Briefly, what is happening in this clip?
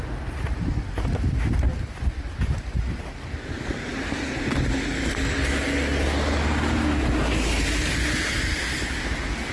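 Footsteps crunching through deep fresh snow, with wind buffeting the microphone in low rumbles.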